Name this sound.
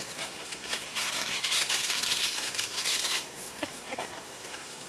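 garden sprayer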